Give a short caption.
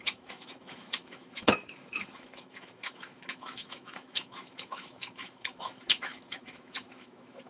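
Close-miked eating.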